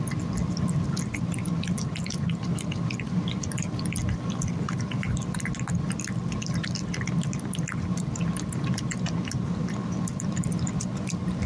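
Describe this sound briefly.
Cat eating wet chicken pâté: faint, quick, wet chewing and lip-smacking clicks, irregular and continuous.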